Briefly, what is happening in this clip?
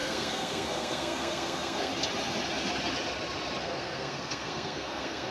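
Tractor-driven wheat thresher running steadily under load as wheat straw is fed into it: a loud, even mechanical rumble and rattle, with a couple of faint clicks.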